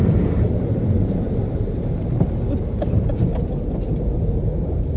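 Automatic car wash equipment working over the car, heard from inside the cabin: a steady low rumble with water and foam hissing against the body and windows. The higher hiss drops away about a second in.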